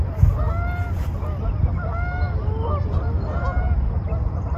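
Geese honking, many short calls from several birds overlapping one another.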